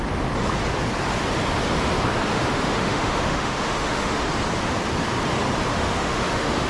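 Breaking surf washing up a sandy beach: a steady, unbroken rush of waves.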